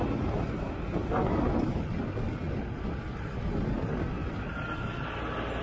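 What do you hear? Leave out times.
Diesel engines of a Sumitomo 490 excavator and nearby heavy machinery running.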